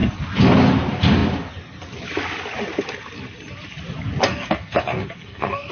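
Pigs grunting as they are fed, with wet feed splashing into their trough; the loudest burst comes about half a second in, with a few sharp knocks near the end.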